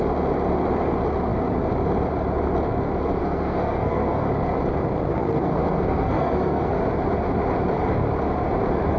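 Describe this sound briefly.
Motor scooter engine running while riding, mixed with road and wind noise on the microphone.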